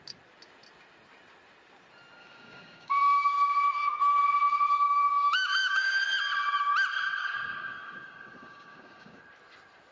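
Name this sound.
steam locomotive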